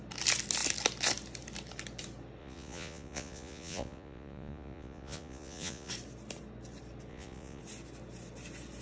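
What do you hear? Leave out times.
Foil wrapper of a Pokémon Obsidian Flames booster pack being crinkled and torn open by hand.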